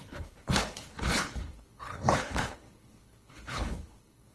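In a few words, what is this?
dog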